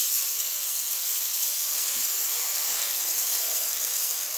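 Hot dosa griddle (tawa) hissing steadily as uthappam batter cooks on it.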